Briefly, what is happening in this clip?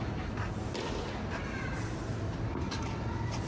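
Tennis ball struck back and forth with rackets in a rally.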